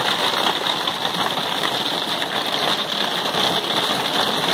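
Hail hitting the roof and skylight of a motorhome, heard from inside the cabin: a dense, steady clatter of many small ice impacts.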